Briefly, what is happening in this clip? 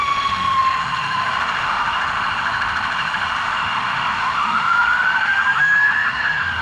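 Several emergency-vehicle sirens sounding together as fire apparatus drive off with lights and sirens.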